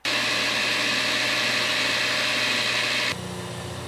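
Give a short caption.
Drill press motor running with a steady hum while the bit cuts into an ironwood handle block, heard in several takes joined by abrupt cuts.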